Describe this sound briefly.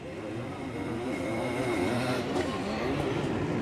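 Sidecar motocross outfits racing past on a dirt track, their engines revving hard and rising and falling in pitch as they accelerate out of and back off into corners, one outfit after another. The sound jumps abruptly several times where the shots change.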